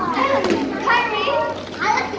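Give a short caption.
A group of children talking and calling out over one another in high-pitched voices, the chatter continuous and overlapping.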